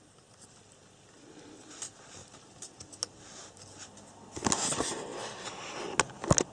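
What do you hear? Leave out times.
Hands handling an RC car's ESC wiring and bullet connectors.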